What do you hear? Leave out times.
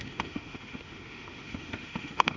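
Mountain bike rolling over a loose gravel dirt track: a steady noise of tyres and wind.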